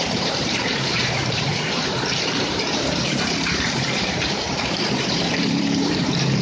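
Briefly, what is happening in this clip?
Heavy rain falling steadily on paving and foliage, with water pouring off the roof edge and splashing onto the wet pavement.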